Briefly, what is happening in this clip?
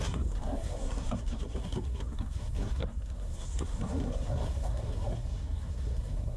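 Steady low rumble in the boat.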